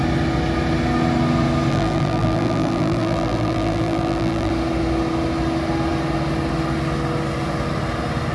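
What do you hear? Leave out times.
Steady drone of a forage harvester chopping maize.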